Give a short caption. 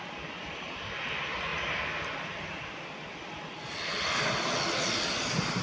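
Twin-turboprop ATR 72 airliner's engines and propellers running on the runway.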